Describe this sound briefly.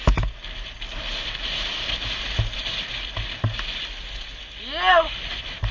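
Mountain bike descending a dirt downhill trail, heard from a helmet-mounted action camera: steady wind and tyre rush with repeated low thumps and rattles from bumps and landings.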